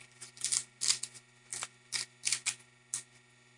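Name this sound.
corn husking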